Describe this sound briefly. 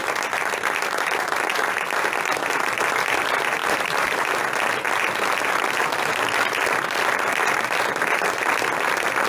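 A large seated audience applauding, a dense, steady clapping that holds its level throughout.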